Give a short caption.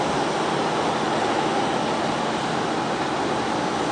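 Interior of an R46 subway car in motion.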